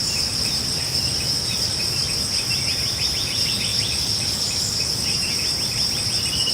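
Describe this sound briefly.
Steady high-pitched insect chorus, with faint bird chirps now and then.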